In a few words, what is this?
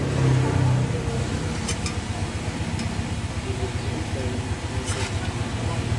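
spanner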